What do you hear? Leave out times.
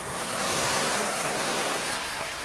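Baltic Sea surf washing onto the beach, rising and falling.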